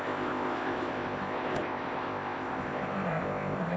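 Steady outdoor ambient rush with a faint low hum underneath, holding at an even level, and one small tick about one and a half seconds in.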